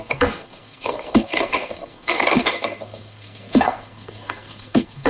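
Painted wooden nesting egg being twisted apart and handled: a run of light knocks and clicks, with a brief scraping rub of the two halves a little past the middle.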